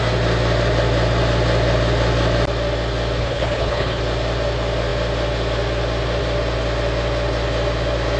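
Small electric vibrating motors shaking a steel washplant deck, a steady mechanical hum and rattle as the plate works a load of dirt down its slope. The level eases slightly about two and a half seconds in.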